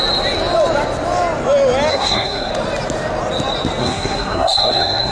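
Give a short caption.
Wrestling hall din: many short, shrill referee whistle blasts from mats around the hall, over coaches and spectators shouting, with a few sharp thuds on the mats.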